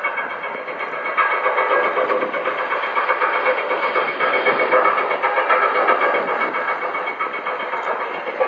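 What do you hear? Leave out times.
A high-speed catamaran ferry's engines running as it passes across the water: a steady mechanical drone with a whine of several held tones.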